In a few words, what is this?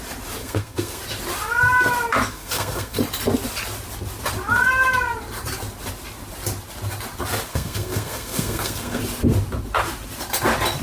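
kitten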